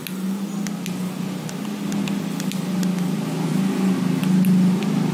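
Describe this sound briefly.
Sharp clicks of the buttons on a GeekVape Aegis Solo vape mod, pressed in quick runs to step through its menus.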